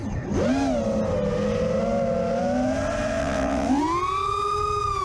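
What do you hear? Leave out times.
FPV racing quadcopter's brushless motors and propellers whining, heard through the onboard camera's microphone.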